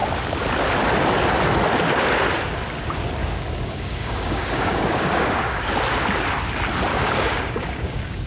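Small sea waves washing up onto a pebble beach and drawing back in surges a few seconds apart. The loudest comes about one and a half seconds in.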